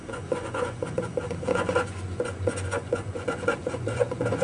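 Pen scratching across paper in many short strokes as block letters are printed by hand; quiet, over a steady low hum.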